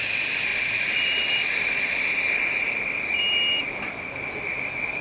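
Liquid flux hissing steadily under a hot soldering iron tip on a circuit board, with a faint thin whistle. It slowly fades as the flux boils off and cuts off abruptly shortly before the end, as the iron is lifted.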